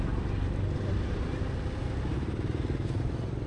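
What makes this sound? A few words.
motorcycle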